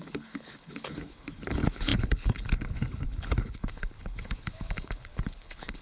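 Footsteps on a paved road, a quick run of clicks and taps over a low rumble that grows louder about two seconds in.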